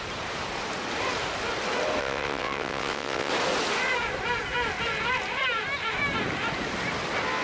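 Surf and wind with king penguins calling over them: from about one and a half seconds in, several calls that waver up and down in pitch.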